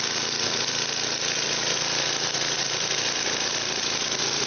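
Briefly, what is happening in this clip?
Freshly rebuilt MTD 10 HP two-stage snowblower running under load, its single-cylinder engine running steadily while the auger and impeller chew through compacted snow and throw it from the chute. The engine note shifts slightly a few times as the load changes.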